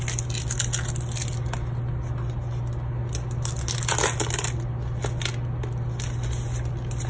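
Clear plastic packaging of a pencil board being handled and opened: scattered crinkles, rustles and small clicks, with a denser burst of crackling about three and a half seconds in, over a steady low hum.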